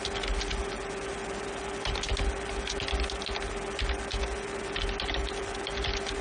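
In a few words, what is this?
keyboard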